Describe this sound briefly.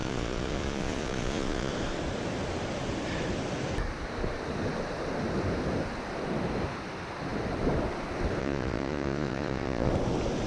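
Fast river rapids rushing steadily over rocks at close range, with wind noise on the microphone.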